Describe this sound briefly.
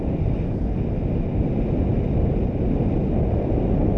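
Steady, loud wind buffeting the camera microphone from the airflow of a paraglider in flight.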